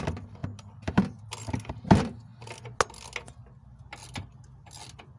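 Metal wrench working the rusted top nut of a front shock absorber as it is loosened: irregular metallic clicks and clinks, the loudest a little over one and a half seconds in.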